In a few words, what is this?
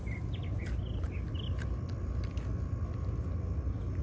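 outdoor ambience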